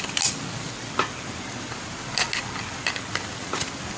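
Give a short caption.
Scattered faint clicks and light knocks of a small electric air compressor's metal body, gauge and hose fittings being handled and turned over.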